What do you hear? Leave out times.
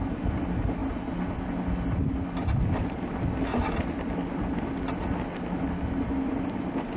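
Electric wheelchair's drive motors whining steadily as it rolls over asphalt, with a rumble from the wheels and occasional short knocks and rattles.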